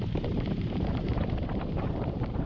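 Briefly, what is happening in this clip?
Wind buffeting the microphone of an action camera mounted low on a moving mountain bike's front fork, with the front tyre rolling over a dirt track. Steady throughout.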